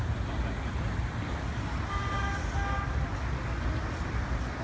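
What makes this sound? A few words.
crowd and traffic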